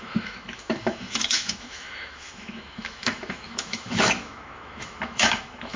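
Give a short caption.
Irregular metallic clinks and knocks from a Peugeot BE4 gearbox's gear shaft assembly and shift forks being worked down into the gearbox casing by hand: about eight or nine sharp strikes.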